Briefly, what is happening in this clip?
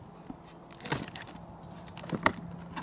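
A large knife blade slitting packing tape on a cardboard box, and the box flaps being pulled open. It comes as irregular scratchy tearing strokes.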